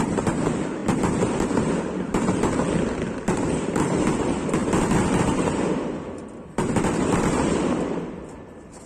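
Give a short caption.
Aerial fireworks display.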